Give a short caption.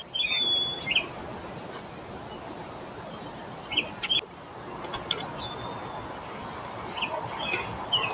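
Small songbirds chirping and whistling in short, high calls in three spells.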